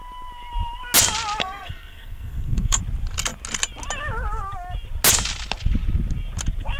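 Jackals calling: bouts of wavering wails that fall in pitch, the first preceded by a held steady note. Two loud sharp cracks, about four seconds apart, are the loudest sounds.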